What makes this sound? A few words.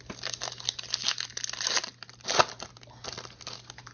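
foil wrapper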